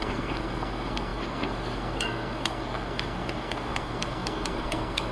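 Chopsticks clicking and scraping against a ceramic rice bowl as rice and egg are scooped up: many small ticks, with one clearer ringing clink a little over two seconds in. A steady fan hum runs underneath.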